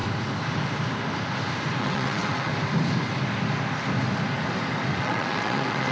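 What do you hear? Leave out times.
A John Deere 8820 combine's diesel engine and threshing machinery running steadily close by during the harvest.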